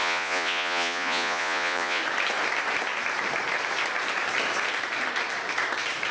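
An audience applauding steadily, easing off near the end.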